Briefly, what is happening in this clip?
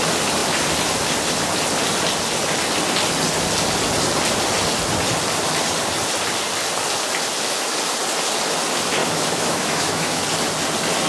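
Steady monsoon thunderstorm rain falling, an even, unbroken hiss of rain.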